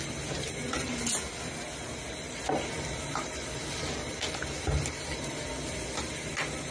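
A hand kneading spice paste into pieces of silver pomfret (rupchanda) fish in a plastic bowl: soft wet rubbing with scattered clicks and taps against the bowl, the sharpest about two and a half seconds in, and a dull thump about four and a half seconds in.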